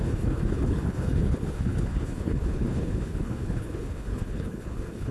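A Honda VT750S motorcycle riding along: a low, rough rumble of engine and road noise mixed with wind rush on the bike-mounted microphone, easing off slightly toward the end.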